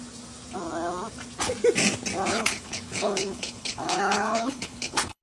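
Small terrier growling and grumbling in about five short, pitched bursts, with sharp clicks between them, as it warns off a hand reaching into the dryer drum. The sound cuts off suddenly near the end.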